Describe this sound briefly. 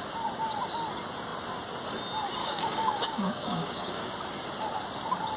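A steady, high-pitched insect chorus, crickets or similar, with faint short bird chirps scattered through it.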